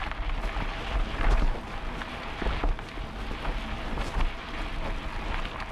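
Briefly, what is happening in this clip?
Mountain bike rolling over a dirt bush trail: steady tyre noise on the loose ground, scattered small clicks and rattles from the bike over bumps, and a low rumble of wind on the microphone.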